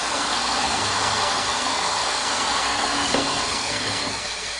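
Corded electric drill running at steady speed, its bit boring a hole through 3/4-inch PVC pipe through a metal drilling guide. The drill's steady high whine eases off near the end.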